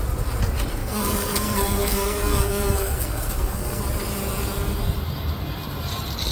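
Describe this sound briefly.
A flying insect's wings buzzing close by.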